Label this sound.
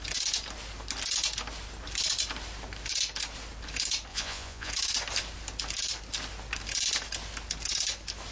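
ratchet wrench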